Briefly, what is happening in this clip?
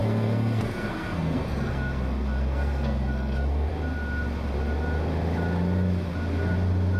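Cat 725 articulated haul truck's diesel engine running and revving, its pitch rising and falling as the bed is raised to dump the load.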